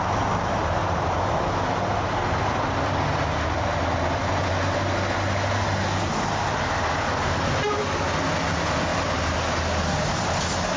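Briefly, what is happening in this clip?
Heavy diesel truck engines running.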